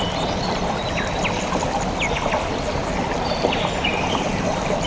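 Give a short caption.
Mountain stream flowing steadily, with small birds chirping in short, high calls over the rush of water.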